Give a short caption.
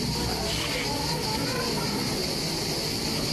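Steady, high-pitched chorus of insects buzzing in the background.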